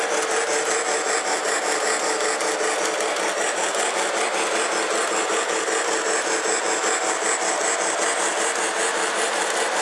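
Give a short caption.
Model steam locomotive and its passenger cars running along the track: a steady whirring rumble of motor and wheels with a fast, even rattle.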